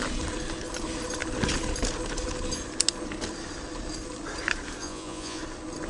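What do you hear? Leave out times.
Mountain bike rolling down a dirt singletrack: the chain and loose parts rattle with many small clicks.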